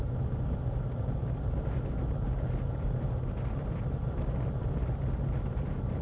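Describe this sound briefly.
Wind buffeting a bike-mounted action camera's microphone during a fast downhill bicycle descent: a steady low rumble.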